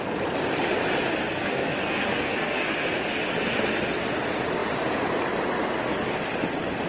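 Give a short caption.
Wind on the microphone and small waves washing on the shore.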